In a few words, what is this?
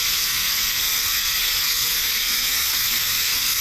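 hiss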